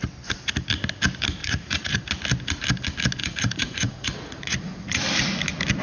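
Rapid run of clicks, about four or five a second, from a VW T5 tailgate lock's soft-close latch mechanism being worked back and forth by hand to free it after sticking. A steady hiss takes over about five seconds in.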